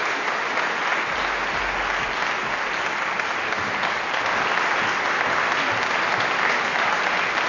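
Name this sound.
applause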